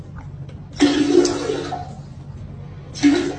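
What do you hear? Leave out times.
Toilet flushing.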